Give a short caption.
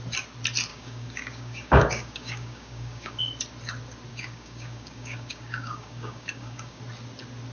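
A girl chewing a mouthful of egg white close to the microphone: many small wet smacking and clicking mouth sounds.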